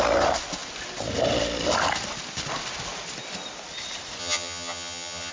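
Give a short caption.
Wolves snarling and growling at each other in three loud outbursts during a scuffle.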